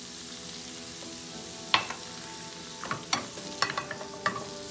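Green beans sizzling quietly in a frying pan, with a wooden spatula knocking and scraping against the pan in irregular clicks from about two seconds in as the beans are stirred.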